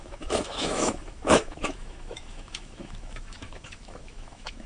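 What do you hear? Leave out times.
Close-miked eating of saucy glass noodles.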